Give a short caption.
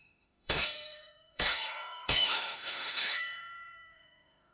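Steel sword blades clashing.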